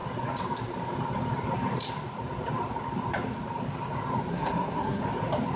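A few sparse, light clicks of small amplifier parts being worked loose by hand during disassembly of a Yamaha THR10 guitar amp, the loudest about one and a half seconds in. A faint steady hum sits underneath.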